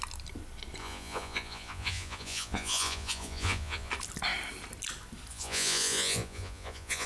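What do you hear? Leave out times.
Close-miked chewing and biting: a person eating.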